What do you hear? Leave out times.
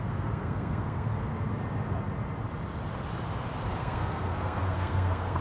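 Airbus A319 airliner's jet engines running at taxi power.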